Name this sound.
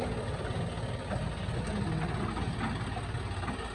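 backhoe loader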